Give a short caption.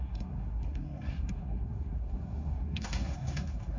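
Close-up eating sounds: soft chewing and small mouth clicks from someone eating a mashed-potato-and-gravy KFC Famous Bowl.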